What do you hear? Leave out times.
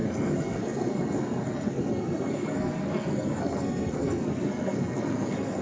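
Steady, loud engine and airflow noise of an aircraft in flight, heard from inside the cabin.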